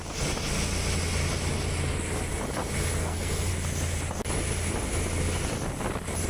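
Fishing boat's engine running with a steady low drone, under wind on the microphone and the hiss of water along the hull.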